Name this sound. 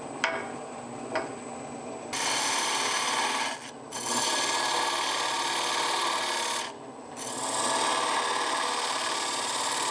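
wood lathe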